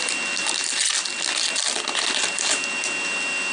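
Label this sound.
pack wrapper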